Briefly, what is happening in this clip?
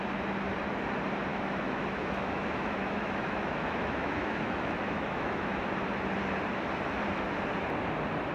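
Steady rushing noise of a large car carrier passing close by, with a faint low steady hum from its machinery.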